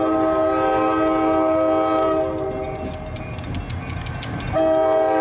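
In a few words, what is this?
locomotive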